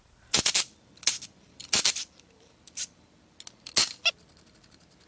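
About six short squeaks and scrapes spread over four seconds, from bolts on an engine's oil-pan baffle being worked loose.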